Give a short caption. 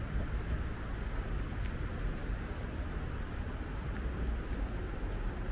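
Road traffic along a city street.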